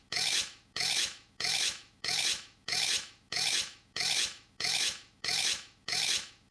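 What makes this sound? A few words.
knife blades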